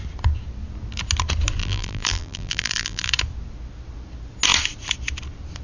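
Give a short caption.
Leica M3 rangefinder film camera being worked.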